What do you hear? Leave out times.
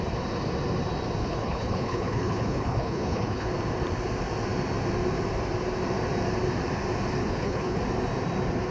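Boeing 767-300ER's twin General Electric CF6 turbofans running at taxi power, a steady rush with a high whine, growing louder as the airliner taxis closer.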